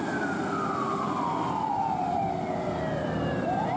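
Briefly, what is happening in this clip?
Fire engine siren wailing in long, slow rises and falls, several cycles.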